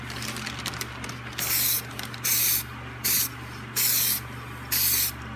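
Aerosol spray can of microwave interior paint hissing in five short bursts, each about half a second long, as a light dusting coat goes on. A low, steady hum runs underneath.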